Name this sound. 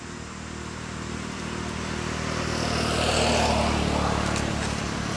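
vehicle engine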